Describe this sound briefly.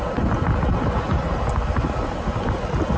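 Golf cart driving along a paved road, with wind buffeting the microphone over the steady rumble of the cart and its tyres.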